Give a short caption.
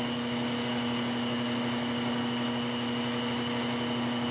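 Wood lathe motor running at speed with a steady hum, while a hickory spindle is sanded by hand as it spins, adding a hiss that rises and falls.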